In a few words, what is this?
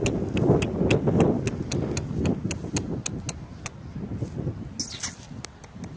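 grazing animal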